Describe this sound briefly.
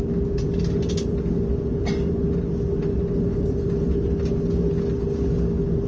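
Steady low rumble inside the cabin of an Airbus A330-900neo taxiing after landing, with a steady hum over it.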